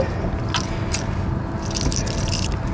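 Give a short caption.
Gloved hands handling a fishing lure close to the microphone: scattered scrapes and light clicks, over a faint steady hum.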